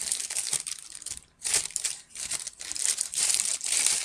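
Clear plastic wrapping crinkling as it is handled and pulled off a camera speedlight flash, in two spells with a short lull about one and a half seconds in.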